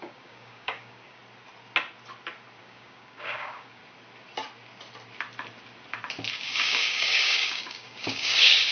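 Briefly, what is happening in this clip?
Light scattered taps and clicks of small items set down on a wooden tabletop.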